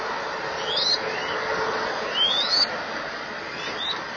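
Mourning dove chicks begging while being fed by a parent: about five thin, rising 'thweet' whistles over a steady hiss.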